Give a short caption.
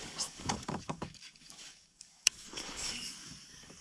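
Scattered clicks and knocks.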